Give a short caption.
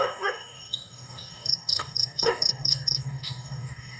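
Night insects: a steady high trill.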